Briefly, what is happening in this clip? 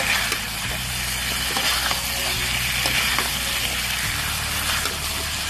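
Mutton pieces frying in masala in a hot black wok, sizzling steadily while a steel spatula stirs them, scraping and tapping against the pan a few times.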